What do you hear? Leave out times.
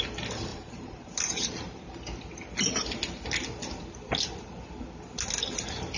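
Someone eating macaroni and cheese quickly: a fork clicking and scraping against the bowl, with wet chewing and mouth sounds. It is quiet.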